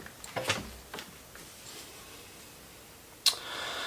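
A few light metallic clicks and taps as a small boring-bar cutter bit and its pin-like setting tool are handled, with one sharper click near the end.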